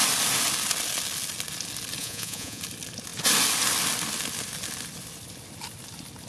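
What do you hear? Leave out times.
Pig's liver sizzling on a fire-heated rock.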